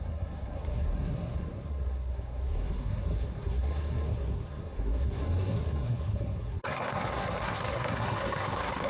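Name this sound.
truck engine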